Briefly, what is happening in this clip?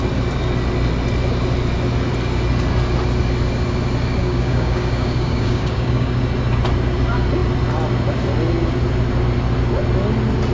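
Grocery store background noise: a steady low hum with faint voices in the background and occasional knocks.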